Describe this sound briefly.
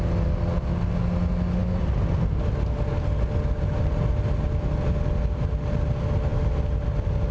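Mk1 Mazda MX-5's four-cylinder engine driven hard on a race circuit, its note rising and falling in steps through gear changes and braking, over continuous road and wind noise.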